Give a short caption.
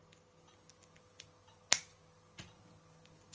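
K'nex plastic connectors and rods being pressed and clicked together by hand: scattered small clicks.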